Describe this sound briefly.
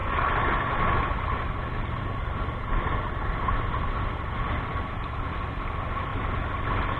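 Wind rumbling on the microphone at the seashore, with a faint steady hum running underneath.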